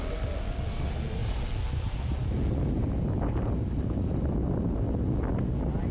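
Wind buffeting the microphone: a heavy, steady low rumble, with a few faint clicks in the second half.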